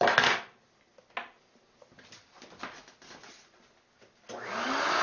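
A few knocks and taps of wood being handled and set in place, the loudest just after the start. About four and a half seconds in, an electric router switches on, its whine rising quickly to a steady pitch.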